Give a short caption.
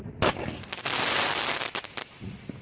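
Neon Moon P5572 consumer fireworks firing.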